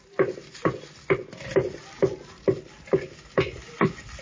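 Steady rhythmic knocking from food preparation, about two even strikes a second.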